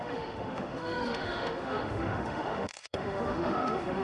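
Crowd of spectators chattering, many voices overlapping, children among them. The sound cuts out completely for a moment about three seconds in.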